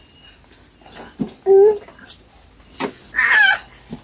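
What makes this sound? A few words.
cough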